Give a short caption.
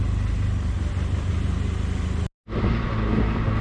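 Benelli TRK 502X's parallel-twin engine running steadily at low road speed.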